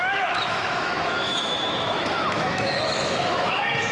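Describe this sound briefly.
Basketball game sounds in a large hardwood-floored gym: many overlapping voices of players and spectators, with a basketball being dribbled on the court.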